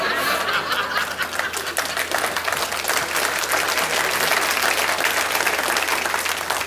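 Audience applauding, steady and dying down near the end.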